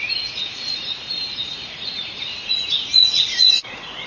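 Small birds chirping and trilling over a steady outdoor hiss, with the brightest calls about three seconds in.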